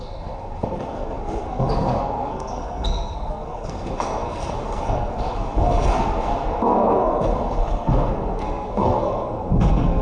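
Floorball play: sharp clicks and clacks of sticks and the plastic ball, a few short squeaks, and louder thuds and bursts of noise about six and a half seconds in and again near the end.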